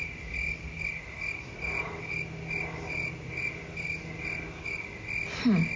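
Cricket chirping steadily, evenly spaced chirps at one high pitch, about three to four a second. A brief falling hum from a voice comes near the end.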